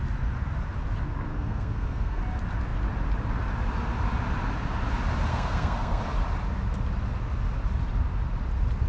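1954 Jaguar XK120's 3.4-litre twin-cam straight-six idling steadily with a deep, even rumble.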